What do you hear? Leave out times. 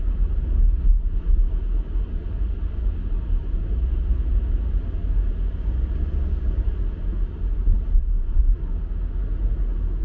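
Car driving.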